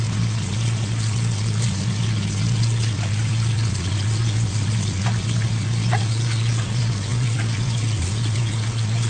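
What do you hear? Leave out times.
Steady trickling, water-like noise over a constant low hum, with a few faint ticks.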